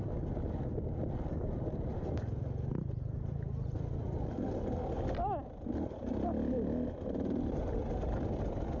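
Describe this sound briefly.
Off-road motorcycle engine heard from the rider's helmet camera while riding a rough, rocky trail. The revs repeatedly rise and fall as the throttle opens and closes, with a few brief lulls when it is shut off.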